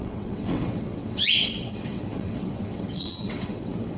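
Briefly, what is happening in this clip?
Caged canaries and small finches calling and singing.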